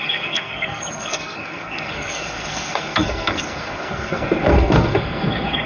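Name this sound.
kayak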